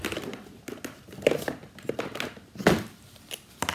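Hands rummaging through craft supplies: crinkly rustling with several sharp plastic clicks and knocks, the loudest about three seconds in, as a liquid glue bottle is fetched.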